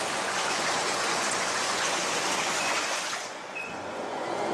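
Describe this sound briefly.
Water jets of an acrylic double massage bathtub running, with the filled tub's water churning and bubbling.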